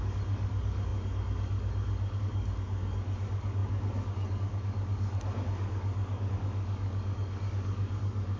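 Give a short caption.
Steady low hum of a shop's background noise, even throughout, with a few faint clicks.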